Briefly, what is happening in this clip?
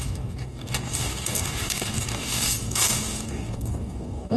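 Withered vines being cut and pulled from a trellis: dry stems and leaves rustling and tearing, with scattered sharp snips of hand pruning shears.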